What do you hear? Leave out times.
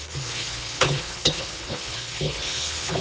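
Beef stew with onions and tomatoes sizzling and frying in a black wok-style metal pan over an open fire.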